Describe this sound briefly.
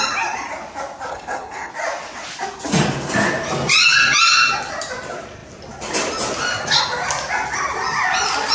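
A litter of 3.5-week-old puppies whining and yelping in short, high-pitched cries while they crowd the mush pans.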